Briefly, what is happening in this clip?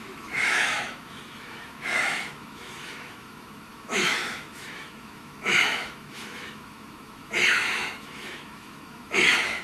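A man exhaling forcefully with each rep of dumbbell curls, working hard.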